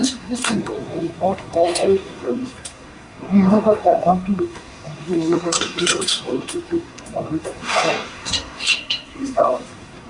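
Irregular light metal clinks and taps from bolts, washers and a hex key knocking against a metal bike rack as bolts are threaded in and the rack is lined up.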